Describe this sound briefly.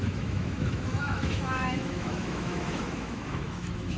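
Steady low rumble of airliner cabin noise.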